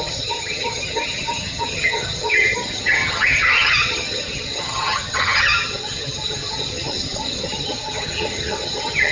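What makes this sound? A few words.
birds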